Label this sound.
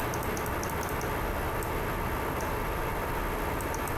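computer clicks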